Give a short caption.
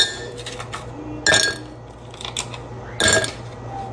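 Ice cubes dropped into a drinking glass.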